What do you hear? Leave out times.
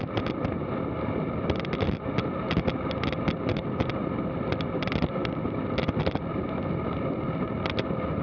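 Wind rushing over a bike-mounted action camera and tyre noise on the asphalt during a fast road-bike descent, broken by frequent sharp clicks and knocks as the bike runs over cracked, uneven pavement.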